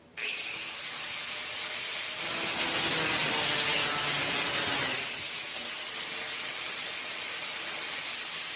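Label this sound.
angle grinder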